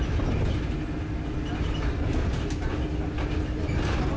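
Scania bus running: a steady low engine and road rumble under a constant hum, with light rattles now and then.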